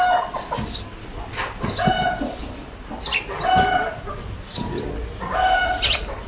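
Silver Sebright bantam chickens clucking softly: short calls repeat about every two seconds, with brief high chirps in between.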